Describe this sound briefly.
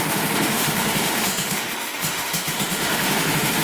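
Small engine of a vintage Sears garden tractor running, just started after a carburetor repair: a new needle seat now keeps the float needle from sticking open and flooding fuel.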